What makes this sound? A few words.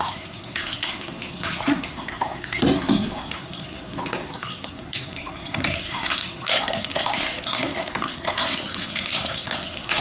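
watering can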